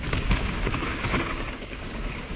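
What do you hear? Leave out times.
Mountain bike rolling down a loose, rocky trail: tyres crunching over gravel and rock with constant rattling and clatter. Wind rumbles on the camera microphone.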